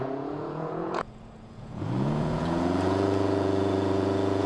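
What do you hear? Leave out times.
BMW X5 M and X6 M 4.4-litre twin-turbocharged V8 running hard.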